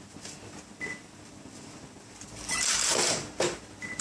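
A baby's cake-covered hands slapping and scraping the plastic tray of a high chair, in two short clattery bursts: one about two and a half seconds in and a shorter one near the end.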